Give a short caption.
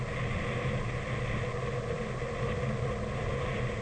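A moving vehicle's steady engine hum and road noise, with no change in pitch or level.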